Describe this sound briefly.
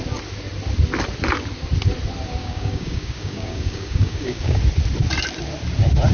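Hoe striking and scraping dry, loose soil while a trench is dug.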